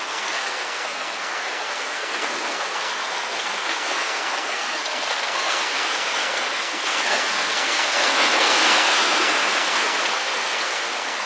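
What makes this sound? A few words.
water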